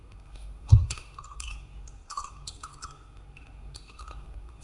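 Computer keyboard typing: faint, irregular key clicks, opening with a low thump about a second in.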